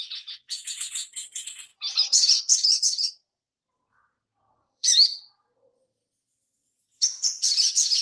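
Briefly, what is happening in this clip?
Male olive-backed sunbird singing in about a dozen short, high-pitched bursts separated by brief pauses. Each burst opens with a sharp rising note and runs on into a fast chattering trill.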